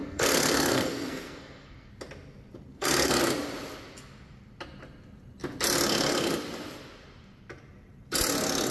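Cordless impact wrench with a 13 mm socket hammering loose the bolts that hold a mower-deck spindle tower. Four bursts of about a second each, each starting sharply and tailing off, with short clicks between them.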